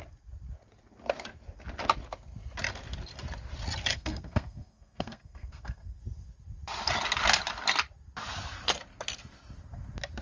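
Hands handling a small plastic Hello Kitty toy kitchen: scattered clicks and taps of hard plastic parts. A longer stretch of rustling comes about seven seconds in.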